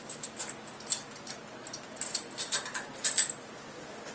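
Light metal clicks and taps as the exhaust cap and spacer are lifted off the top of a CATalyzer pump's air motor, with a small cluster of clinks about halfway through.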